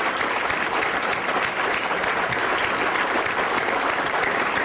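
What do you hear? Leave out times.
Conference audience applauding steadily: many people clapping at once.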